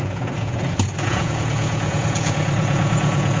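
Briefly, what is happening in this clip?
Mahindra Major Jeep's four-cylinder diesel engine running at idle.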